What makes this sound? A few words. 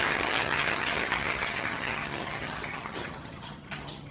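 applause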